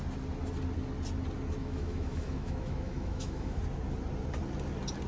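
Steady engine hum and road rumble heard from inside a moving road vehicle, with a few faint ticks.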